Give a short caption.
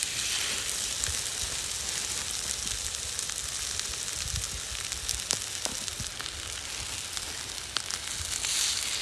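Food frying in hot fat, a steady sizzle.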